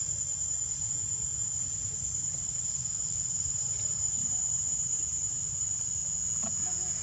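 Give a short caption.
Steady high-pitched drone of an insect chorus.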